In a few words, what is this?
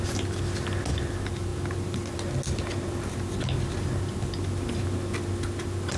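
plastic parts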